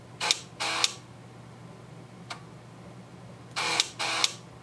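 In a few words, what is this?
floppy drive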